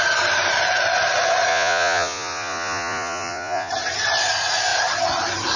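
Black Goblin ECV002B-19 cylinder vacuum cleaner running with its crevice tool fitted: a steady motor whine over rushing air. The note fades and the level dips for about two seconds midway, then comes back.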